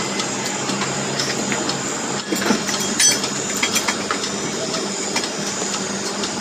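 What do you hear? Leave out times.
Knife cutting chayote over a steel bowl of water.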